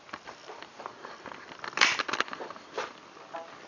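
Handling noise from a handheld camera being moved closer: scattered light clicks and rustles, with a denser, louder cluster of clicks about two seconds in.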